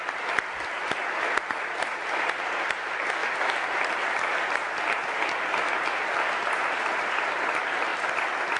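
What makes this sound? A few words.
applause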